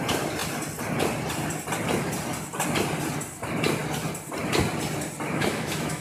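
Corrugated cardboard partition assembly machine running: a steady motor hum with a repeated clacking, roughly twice a second.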